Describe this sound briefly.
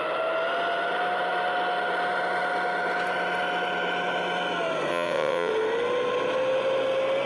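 Radio-controlled model tracked jaw crusher running on its electric motors and gearing: a steady whine over a noisy hiss.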